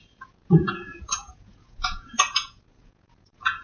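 A few faint, irregular metallic clicks and taps as the bar nuts on a Stihl MS270 chainsaw's side cover are tightened by hand with a wrench.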